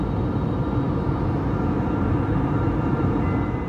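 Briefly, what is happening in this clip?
Airliner cabin noise in flight: the steady, loud, low rush of jet engines and airflow heard from inside the cabin.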